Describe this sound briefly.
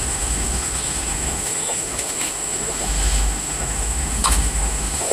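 Steady trickle of a shallow stream under a constant high-pitched whine.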